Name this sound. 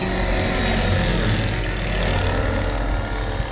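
ultralight aircraft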